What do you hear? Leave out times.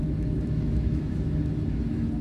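Jet airliner rolling on the ground, heard from inside the cabin.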